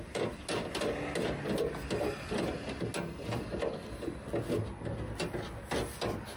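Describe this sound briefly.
Thumb screw with a plastic knob being wound by hand into a window air conditioner's metal side bracket: a long run of quick scraping clicks as the threads and knob rub against the metal.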